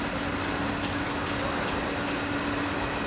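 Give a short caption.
Freight cars of a passing train rolling by close at steady speed: an even rumble and clatter of steel wheels on the rails, with a steady hum underneath.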